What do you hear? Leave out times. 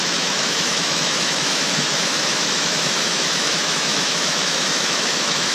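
A steady, even rushing noise that starts suddenly and holds unchanged.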